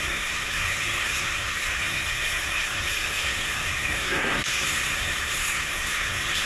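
Pancake batter frying in oil in a small nonstick pan over a gas burner: a steady sizzling hiss. About four seconds in, a silicone spatula brushes the batter and taps the pan briefly, and a few light ticks follow near the end.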